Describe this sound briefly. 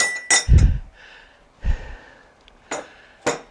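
Metal hand tools clinking and ringing against metal at a workbench: a quick run of three clinks, two dull thumps.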